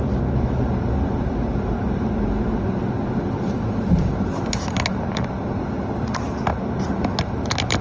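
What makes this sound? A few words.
car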